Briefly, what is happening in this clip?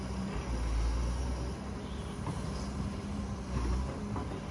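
Kobelco SK250 hydraulic excavator's diesel engine running under load, its note swelling and easing as it digs and swings, with a few sharp clunks of the bucket and soil.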